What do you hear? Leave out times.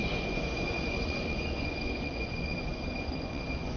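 Metro train running on its rails.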